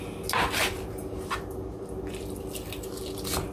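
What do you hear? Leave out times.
Kitchen knife cutting through a parrot fish on a plastic cutting board.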